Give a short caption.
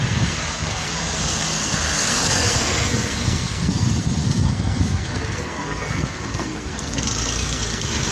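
Street traffic.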